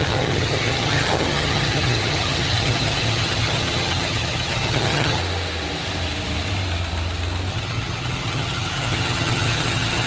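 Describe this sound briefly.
Turbocharged 5.3-litre LS V8 with an aluminium block, idling steadily just after a restart.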